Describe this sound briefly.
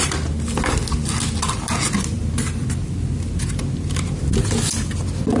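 Cardboard box and its inner cardboard tray being opened and handled: rubbing and sliding of cardboard with scattered sharp taps and knocks.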